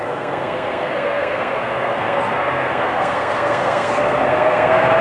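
Boeing 787-9 jet engines at takeoff power on the takeoff roll: a steady rushing noise with a tone that rises slowly in pitch, growing louder toward the end.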